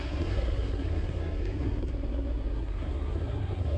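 Adventure motorcycle engine running steadily at low revs, a deep even rumble with a slightly wavering pitch.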